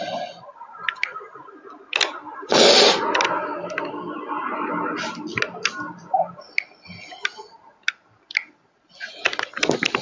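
Handling noise from a phone held at arm's length: scattered sharp clicks and taps, a short loud rustle about two and a half seconds in, and a quick run of clicks near the end.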